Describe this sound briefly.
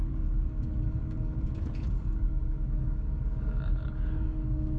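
Snowcat engine and tracks running steadily, heard from inside the cab as a continuous drone with a steady hum.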